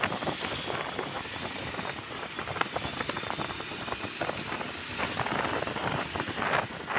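Road noise from riding along a street: wind rushing over the microphone with irregular rattling clicks and knocks from the moving ride, and no clear engine note.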